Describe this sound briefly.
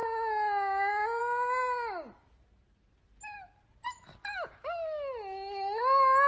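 Husky puppy howling.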